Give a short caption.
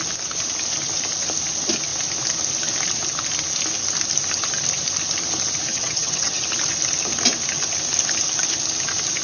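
Pieces of battered food deep-frying in a pan of hot oil: a steady, dense sizzle full of small crackles and pops.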